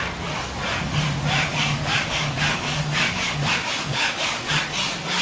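Embryotomy wire being sawn back and forth through a goat's horn, a rapid rasping at about four strokes a second.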